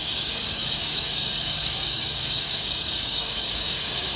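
Steady, loud high hiss with a low hum underneath, unchanging throughout: machinery running in the CNC workshop.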